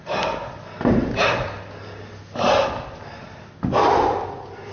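A man's hard, heavy breathing from the effort of climbing stairs: four loud breaths roughly a second and a bit apart, with a thump about a second in.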